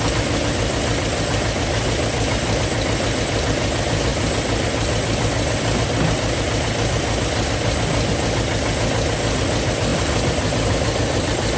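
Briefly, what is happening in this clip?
Front-loader tractor engine idling steadily.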